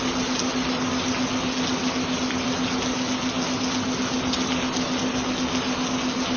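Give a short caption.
Recorded rain, an even and steady hiss of falling rain. Underneath it a constant low tone is held without change, the binaural-beat tone of the track.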